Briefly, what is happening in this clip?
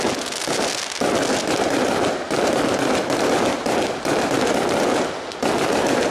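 Aerial fireworks display.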